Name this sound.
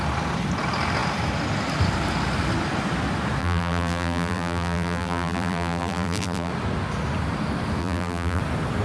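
traffic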